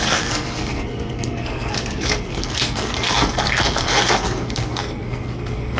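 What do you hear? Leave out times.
Foil baseball card pack wrappers being torn open and crinkled by gloved hands, with cards handled and slid against each other, coming in four bursts of crackling and clicking.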